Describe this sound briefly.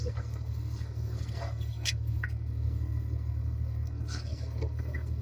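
Four-cylinder diesel engine of a Mercedes-Benz 814 truck idling steadily, with sharp metallic clicks and clinks from a spanner on the injection line fittings.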